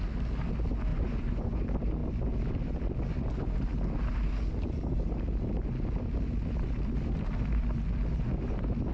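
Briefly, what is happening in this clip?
Steady, loud wind noise buffeting the microphone, a continuous rushing roar with constant small crackles and no let-up.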